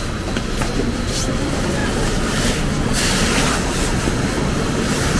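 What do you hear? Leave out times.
Seoul subway train running: a steady rumble of wheels on rail, with a few brief clicks from the track.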